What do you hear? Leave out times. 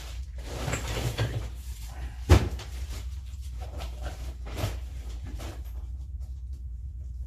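Items in a storage unit being handled and shifted about.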